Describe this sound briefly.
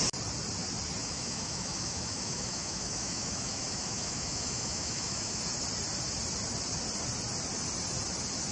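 Steady, high-pitched chorus of summer insects.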